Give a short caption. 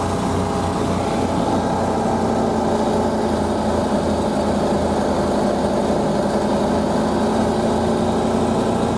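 Tracked side-by-side (UTV on snow tracks) running steadily as it drives through deep snow, its engine and track drive loud and close.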